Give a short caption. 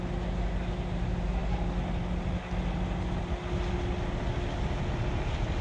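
Heavy diesel engines running steadily with a constant low hum: a truck-mounted crane holding a suspended shipping container, with a container truck pulling in alongside.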